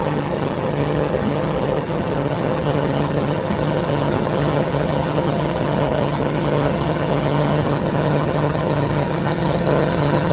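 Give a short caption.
A motor vehicle engine running steadily at low revs.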